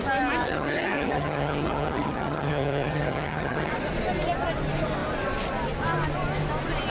Soundwalk, Rastro, Madrid, 20100425
A brief soundwalk through Plaza Cabestreros, the epicentre of Madrids Rastro market, on a Sunday.
Madrid, España, European Union